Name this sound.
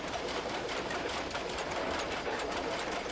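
machine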